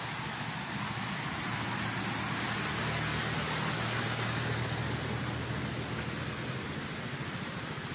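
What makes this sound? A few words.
truck engine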